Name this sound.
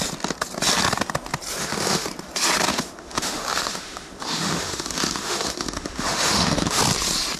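snow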